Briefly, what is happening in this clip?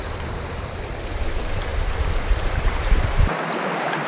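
Shallow stream water running over rocks, a steady rushing hiss close to the microphone.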